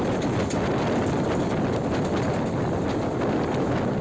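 Wind buffeting the microphone over the steady running noise of a Mumbai suburban local train at speed, heard from its open doorway, with light clicking of wheels over the track.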